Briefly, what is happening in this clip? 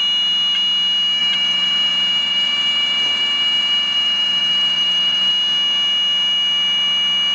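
Piper Seneca cockpit: the twin engines and propellers drone steadily under a loud, unbroken high-pitched tone.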